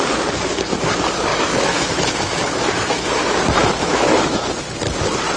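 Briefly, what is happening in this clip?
Wind buffeting the microphone, a steady rushing noise, with scattered knocks and rustles of handling throughout.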